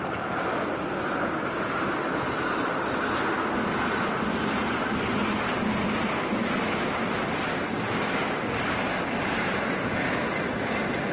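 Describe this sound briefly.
Loaded tank cars of a freight train rolling past at close range: a steady rumble of steel wheels on rail, with irregular clicks from the wheels going over the track.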